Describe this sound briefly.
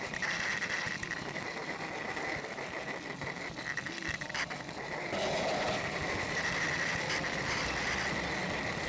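N gauge model train running on the layout: the small electric motor gives a steady high whine over a continuous rough running noise from the wheels and track.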